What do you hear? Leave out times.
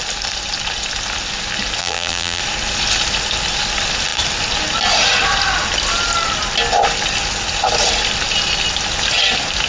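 Sliced shallots, garlic and green chillies frying in oil in an aluminium pot, a steady sizzle, with a metal spoon scraping and clinking against the pot as it is stirred.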